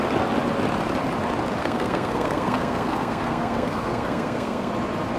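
Steady ambient din of an open-sided Shinkansen station platform: a continuous low rumble and hiss with a few faint steady hums, unchanging throughout.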